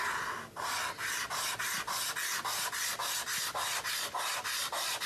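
A stick of compressed charcoal scraped back and forth on drawing paper in quick, even strokes, about four a second.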